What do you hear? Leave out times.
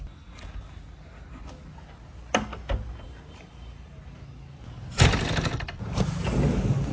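JCB 3DX backhoe loader's diesel engine running steadily.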